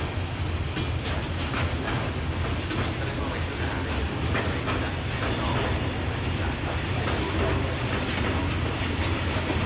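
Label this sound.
freight train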